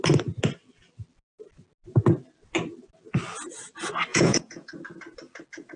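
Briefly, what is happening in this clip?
A hand mixing wet bannock dough in a stainless steel bowl.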